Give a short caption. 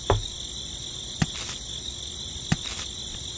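Small stones set down one at a time into a toy tractor trailer.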